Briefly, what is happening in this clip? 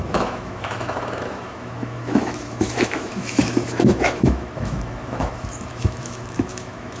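Small toy balls tossed and skittering across a hardwood floor while kittens scamper and pounce on them: a string of light clicks and knocks.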